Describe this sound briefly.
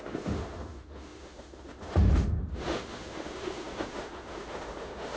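Workshop handling noises: small knocks and shuffling.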